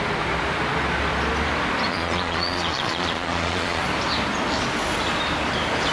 L'Aquila, Villa Comunale - 2017-05-22 10-Villa Comunale